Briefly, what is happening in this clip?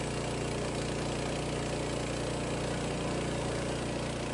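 Small gas engine of a Timbery M100 portable band sawmill running at full speed as the band blade saws through a log.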